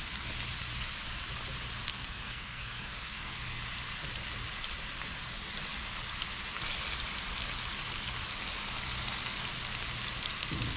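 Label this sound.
frying food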